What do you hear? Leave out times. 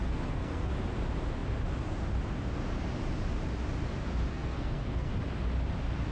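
Hurricane wind and heavy rain: a dense, steady rush of rain with the wind swelling in gusts a few times, over a constant low rumble.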